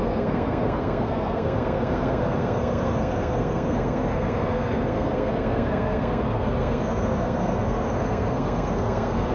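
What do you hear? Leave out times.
Steady, loud rush of a KAI T-50B jet's F404 turbofan engine and airflow, heard from inside the cockpit, with a faint high whine wavering now and then.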